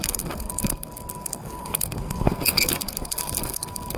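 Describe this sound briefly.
Irregular small metallic clicks and scrapes of a screwdriver and a button bolt on a 1 mm steel guard panel, as the bolt fails to take in its hole, which the builder suspects needed threading first.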